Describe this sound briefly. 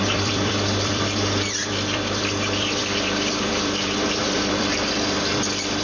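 Electric chilled-water pump running on a milk tank's cooling circuit: a steady motor hum with water rushing through the pipework.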